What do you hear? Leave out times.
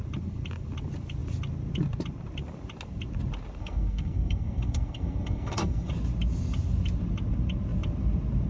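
A car heard from inside the cabin, its engine idling steadily under a fast, even ticking.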